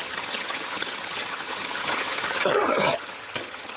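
Steady rain falling on a wet road and surrounding vegetation. About two and a half seconds in comes a brief loud vocal noise, followed by a single sharp click.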